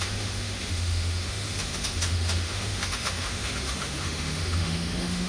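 Bacon, sausages and cabbage frying in oil in a pot: a faint, steady sizzle with small crackles, and cabbage leaves rustling as they are torn apart and dropped in. A low hum runs underneath.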